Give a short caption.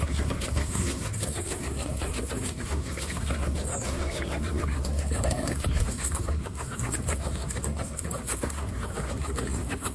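Guinea pigs chewing fresh grass and lettuce up close: a fast, faint run of crunching clicks.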